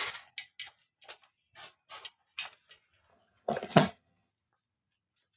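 Sharp clicks and rattles of a wire pet cage and a metal food bowl as cats eat dry food and move about, one every half second or so, with the loudest clank about three and a half seconds in.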